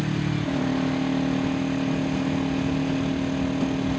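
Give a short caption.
Kawasaki Ninja 400 parallel-twin engine running at highway cruise.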